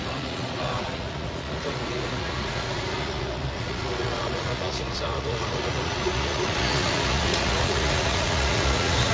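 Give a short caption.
Engine and road noise heard from inside a moving truck's cab.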